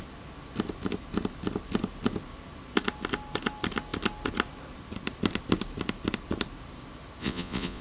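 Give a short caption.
Bare mechanical keyboard switches without keycaps, a mix of clicky, tactile and linear types from Akko and others, pressed repeatedly by a fingertip in an acrylic switch tester: sharp plastic clicks and clacks on each press and release. The presses come in quick runs, one switch after another, with short pauses between them.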